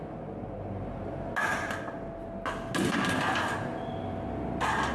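Aviation snips cutting through a white glazing bead strip, with one sharp snap about one and a half seconds in. Then a few knocks and rattles as the long strip is handled.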